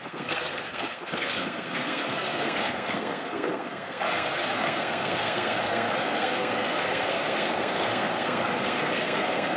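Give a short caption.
Boeing B-29 Superfortress Wright R-3350 radial engine starting.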